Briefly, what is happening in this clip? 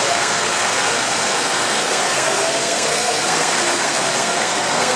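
Steady rushing of heavy rain water pouring from overflowing drain pipes.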